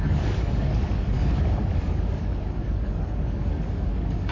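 Cabin noise inside a Scania K230UB city bus on the move: the steady low drone of its 9-litre five-cylinder diesel engine mixed with road and tyre noise. A short click comes near the end.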